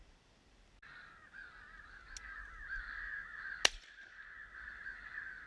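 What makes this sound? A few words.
shotgun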